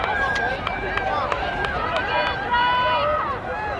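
Several voices calling and shouting over one another during a youth lacrosse game, with one long, high shout about three seconds in.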